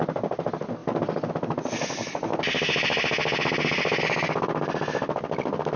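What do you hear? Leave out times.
Felt-tip marker scratching and rubbing across a cloth flag, with the fabric rustling under the hand.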